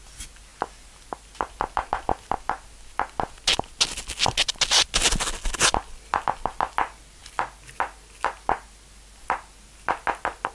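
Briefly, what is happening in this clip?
Paper dragon puppet's jaws snapping shut close to a microphone: many sharp clacks, irregularly spaced and sometimes in quick runs of several.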